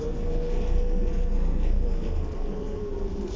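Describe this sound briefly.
Optare Solo single-deck bus heard from inside the saloon, its diesel engine running with a steady low rumble as it gets under way.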